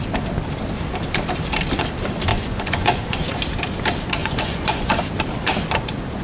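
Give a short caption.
Irregular small clicks and ticks of a screwdriver working the ground screw on a new single-pole light switch as the wires are handled.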